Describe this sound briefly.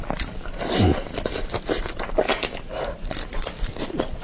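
Close-miked eating of whole shell-on prawns: shells cracking and crunching, with steady chewing and crackling through the whole stretch.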